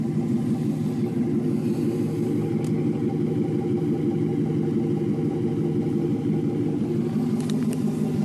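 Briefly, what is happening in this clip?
Exhaust of a 1996 Chevrolet Camaro Z28's LT1 V8 idling steadily through a muffler delete, the catalytic converters kept and straight pipes run to the chrome tips.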